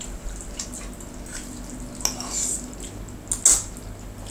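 Close-up eating sounds: rice noodles being slurped and chewed, with small wet mouth clicks and light fork taps on the ceramic dish. A short, sharp slurp about three seconds in is the loudest sound.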